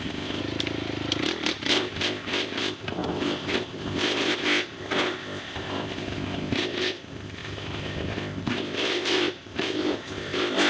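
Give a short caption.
Off-road dirt bike engine heard up close from the rider's helmet, revving up and dropping back again and again as the bike is ridden hard along a rough trail, with knocks and clatter from the bumps.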